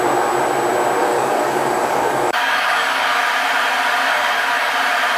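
Steady background hiss with no distinct sounds. About two seconds in, a faint high whine stops and the hiss changes abruptly.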